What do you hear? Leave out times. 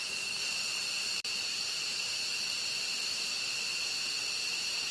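F-15E Strike Eagle jet engines running on the ground, a steady high-pitched turbine whine over a rushing hiss. The level and tone jump abruptly a few times where takes are cut together.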